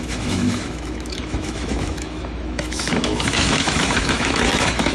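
Dirt pouring from a bag into a plastic tub, with the bag rustling. About three seconds in comes a louder stretch of crinkling and rustling clicks as the bag is handled.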